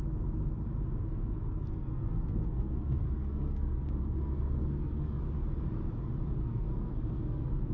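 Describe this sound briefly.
Cabin noise of a BMW cruising on a motorway.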